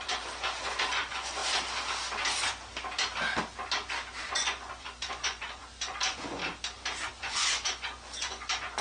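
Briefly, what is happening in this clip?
Scattered light metal clinks and knocks of hand tools and hardware being handled on a concrete floor, at irregular intervals.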